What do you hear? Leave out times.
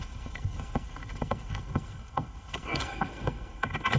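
Hand screwdriver tightening the screws of the tweeter in a MINI Cooper's dash-top center-channel speaker.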